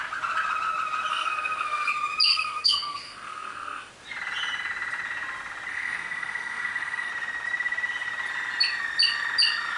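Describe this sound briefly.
A stam of four Waterslager (Malinois) canaries singing together in harmony: long, rolling, trilled tours held at a low, even pitch.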